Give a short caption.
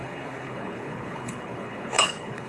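A utensil clinking against a glass mixing bowl of beaten egg.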